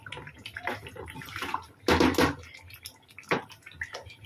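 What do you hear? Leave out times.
Thick gravy simmering in an aluminium pot, with scattered bubbling pops while a wooden spatula moves the chicken pieces through it.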